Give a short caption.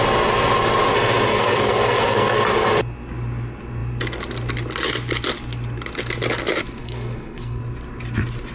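KitchenAid stand mixer running steadily with its wire whip beating butter and frosting.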